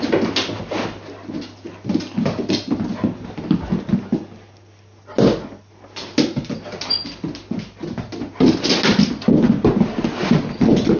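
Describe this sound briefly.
A Doberman puppy and an older dog playing.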